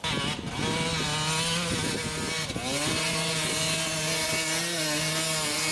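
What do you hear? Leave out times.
Dirt bike engines revving hard as they climb steep hills under load. The pitch rises and falls as the throttle is worked, and the sound is broken by several short drops where it falls away.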